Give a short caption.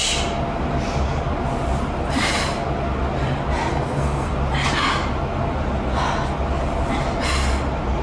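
Heavy breathing of someone catching their breath after intense exercise.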